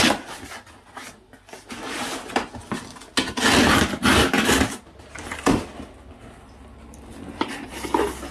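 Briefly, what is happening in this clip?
Hands handling packaging: irregular rustling, scraping and rubbing of cardboard and plastic wrapping, broken by short clicks and knocks.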